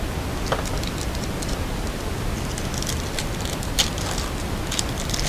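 Crinkling foil trading-card pack wrapper and stiff cards being handled and slid apart: scattered light crackles and ticks that grow busier about halfway through, over a steady hiss.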